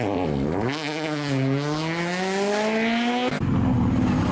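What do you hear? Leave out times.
Rally cars driven hard on a tarmac stage.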